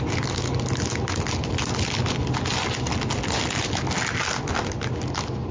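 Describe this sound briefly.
Foil trading-card pack (a 1996 Signature Rookies Premier wax pack) being torn open and crinkled by hand.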